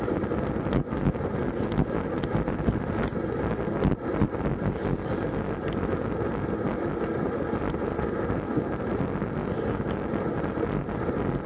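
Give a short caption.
Steady wind rushing over a bike-mounted Garmin VIRB action camera's microphone.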